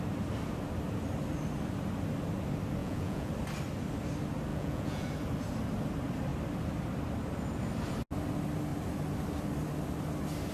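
Steady, loud drone of coil spring factory machinery, a constant low rumble with a hiss over it, which drops out for an instant about three-quarters of the way through.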